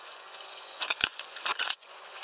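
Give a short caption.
Hand-washing a backpack in a plastic basin of soapy water: a stiff plastic scrub brush scraping over the wet fabric, with water sloshing and dripping as the bag is lifted and turned, in a busy run of small scrapes and splashes.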